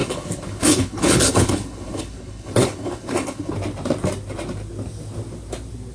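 Cardboard toy-blaster box being handled and its flaps pulled open: scrapes, rustles and taps on the cardboard, with one sharp knock about two and a half seconds in, then fainter scattered taps.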